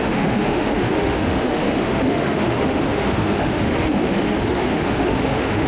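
Shallow stream running over and between rocks: a steady rush of flowing water.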